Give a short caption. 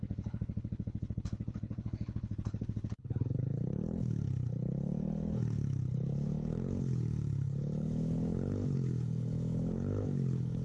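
Yamaha Aerox 155 scooter's single-cylinder four-stroke engine running through an IXIL full-system exhaust with the dB killer taken out. It idles steadily.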